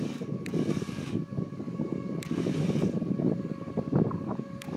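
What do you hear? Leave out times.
Wind buffeting the microphone over a steady machine hum with a faint whine, as a stuck center-pivot irrigation tower is dragged out of the mud.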